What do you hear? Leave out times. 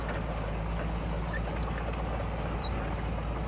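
Heavy diesel earthmoving machinery running steadily, with a low engine note that holds throughout and no sudden events.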